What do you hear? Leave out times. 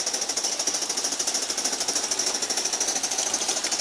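Aster gauge 1 live-steam model of a Pennsylvania K4 steam locomotive running under load, its exhaust beats coming so fast they merge into a rapid, even chatter with a steady hiss.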